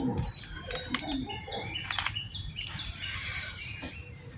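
Small birds chirping in short, quick calls, mixed with the rustle and sharp crinkles of a snack packet being handled and bitten from.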